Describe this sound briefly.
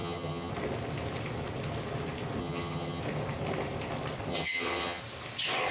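Food simmering in a stainless steel skillet with a steady low sizzle.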